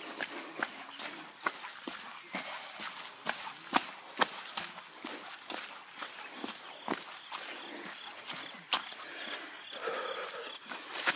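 Running footsteps on a dirt and grass trail, short soft footfalls about two a second, over a steady high-pitched insect chorus.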